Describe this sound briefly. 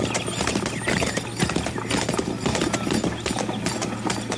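Horses' hooves clopping on a street, a quick, irregular run of overlapping hoofbeats.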